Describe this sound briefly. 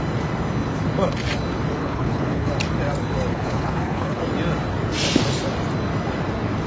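City street ambience.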